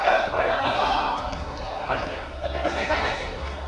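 Men's voices shouting and calling out on a football pitch, with thuds of the ball being kicked and a sharp thud near the end.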